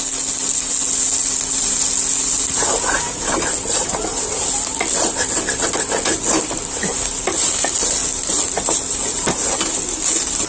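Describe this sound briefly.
Soya chunks sizzling as they fry in hot oil in a kadhai, with a steady hiss and the clicks and scrapes of a wooden spatula stirring them. One brief low thump comes late on.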